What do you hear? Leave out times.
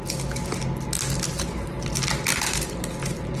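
Foil wrapper of a 1991 Pacific Pro Football Plus card pack being torn open by hand, in scattered crinkles and rips.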